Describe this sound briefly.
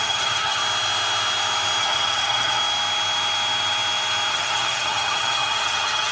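Makita RT0700C trim router on a CNC machine, spinning a 6 mm two-flute cutter through plywood 3 mm deep at 1600 mm/min. It makes a loud, steady high whine over the cutting noise.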